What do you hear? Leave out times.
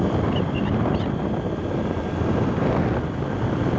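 Wind buffeting the microphone of a moving vehicle, over a steady rush of road and engine noise.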